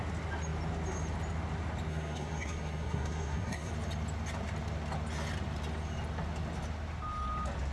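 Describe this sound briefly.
Heavy diesel engines of a tipper dump truck and a Komatsu crawler bulldozer running steadily under work, with dirt and rock sliding out of the truck's raised tipper bed.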